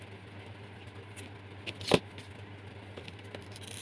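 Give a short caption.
Scattered clicks and rustles of craft materials being handled: a jute-rope-wrapped bamboo tube, scissors and tape.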